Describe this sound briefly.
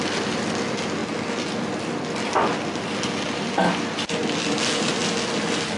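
Okonomiyaki batter and cabbage sizzling steadily on a hot iron teppan griddle.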